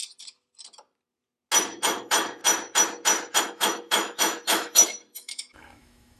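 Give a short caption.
A mallet driving a flathead screwdriver against the notched spring preload collar of a Fox coilover shock, turning it to tighten the spring.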